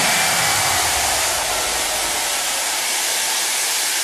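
Stage CO2 jets firing: a steady, even hiss of gas venting.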